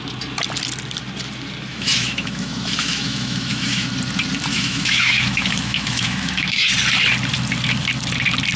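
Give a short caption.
Gulab jamun dough balls deep-frying in a large wok of hot oil, the oil bubbling and fizzing over a steady low hum. There are several short louder swishes as a slotted steel skimmer moves through the oil.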